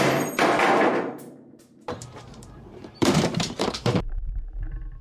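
A sudden loud crash that dies away over about a second and a half, then, a little over two and a half seconds in, a sharp bang from a plastic wheelie-bin lid.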